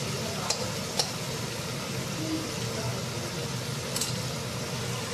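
Prawns frying in oil in a metal kadai, sizzling steadily. A metal spatula clinks against the pan a few times as they are turned.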